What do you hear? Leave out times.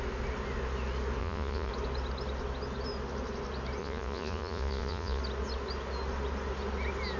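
Honeybees buzzing around an opened hive: a colony's steady hum as a frame crowded with bees is lifted out.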